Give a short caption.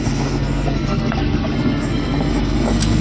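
Toyota FJ62 Land Cruiser's 3F-E inline-six petrol engine running at low speed as the truck crawls up a gravel trail, growing steadily louder as it comes close.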